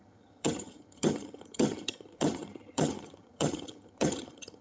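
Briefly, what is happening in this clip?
A brick slammed down again and again onto a broken Furby toy and its plastic shell.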